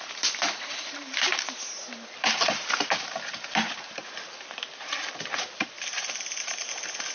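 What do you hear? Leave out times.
Repeated chopping strokes of a blade into wood.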